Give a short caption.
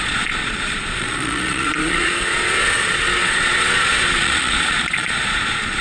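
Snowmobile engine heard on board while riding, its pitch repeatedly climbing and dropping as the throttle is opened and eased off, over a steady rushing noise, with a few short sharp clicks.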